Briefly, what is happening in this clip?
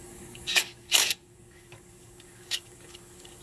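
A few sharp metallic clicks and knocks of a hand tool being worked against an engine's timing-cover bolt, four in all and irregularly spaced.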